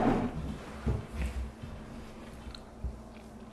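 A drinking glass set down on a wooden table, one sharp knock at the very start, followed by a short rush of noise that dies away within half a second. Then a few faint low thumps.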